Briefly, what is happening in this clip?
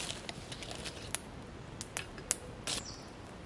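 Small wood campfire crackling: scattered, irregular sharp pops and snaps.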